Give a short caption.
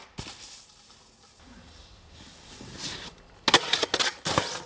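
Snowboard striking and grinding on a metal stair handrail.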